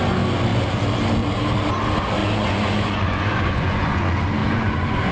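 Chevrolet Beretta Eco Stock race car's engine running steadily under racing load at a near-constant pitch, heard from inside the car with road and tyre noise.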